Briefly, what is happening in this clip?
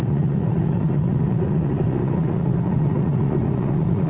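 Steady cabin noise of a jet airliner in cruise flight: deep, even engine and rushing-air noise.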